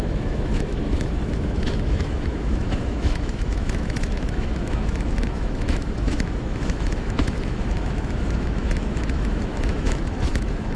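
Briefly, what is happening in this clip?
Pet stroller rolling along a city sidewalk, heard from inside its mesh cabin: a steady low rumble from the wheels on the pavement, with frequent clicks and rattles as they cross bumps and joints.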